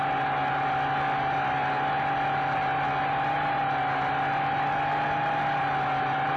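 Small quadcopter's electric motors and propellers running in flight, picked up close by its own onboard camera: a loud, steady whine that wavers slightly in pitch over a rush of propeller noise.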